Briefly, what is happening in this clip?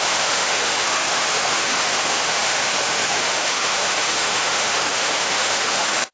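Small stream cascading over rocks.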